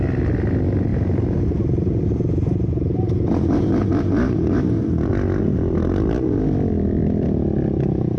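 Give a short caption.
Single-cylinder sport quad engine heard from onboard, running unevenly at low speed with some clatter.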